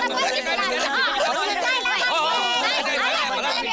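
Several people talking at once, an overlapping babble of voices.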